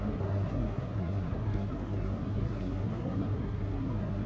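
A steady mechanical hum with an even rushing noise over it, unchanging, from a machine running in the grooming room.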